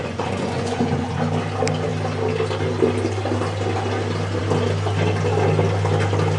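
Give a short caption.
Aquarium pump used as a sump pump, running with a steady low hum while water rushes and gurgles through its PVC pipe.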